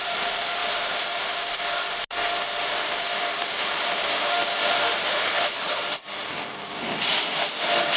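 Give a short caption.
Prestige Deluxe aluminium pressure cooker hissing steadily as steam escapes under its weight, with faint whistling tones in the first part.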